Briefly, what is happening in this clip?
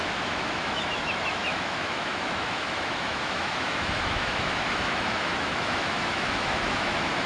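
Ocean surf.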